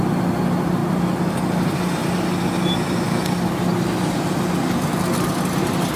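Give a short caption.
Steady low droning hum of outdoor background noise.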